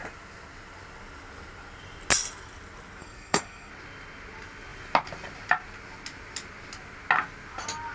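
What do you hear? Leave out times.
Sharp metallic clinks and clatters of cast metal belt-buckle trees knocking against each other and the hard floor.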